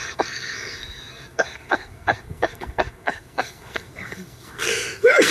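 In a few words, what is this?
laughter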